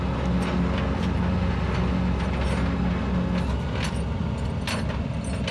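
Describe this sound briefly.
Tow truck engine idling steadily with a low hum.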